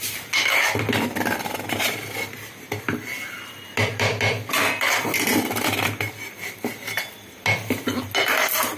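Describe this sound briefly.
Metal spoon scraping and clinking against the inside of a pressure cooker as cooked rice is stirred and turned over, in several bouts of quick knocks and scrapes.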